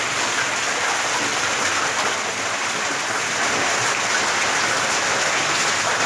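Heavy downpour with hail, a dense, steady patter of drops and pellets striking grass, puddles and ground.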